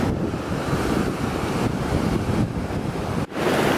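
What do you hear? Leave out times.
Rushing of river rapids over rocks, mixed with wind buffeting the microphone.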